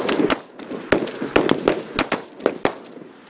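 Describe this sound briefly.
Small-arms fire from a squad of Marines' rifles.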